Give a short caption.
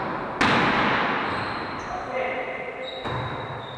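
Volleyball rally in a large, echoing gym: players' voices and calls, the ball struck and thudding.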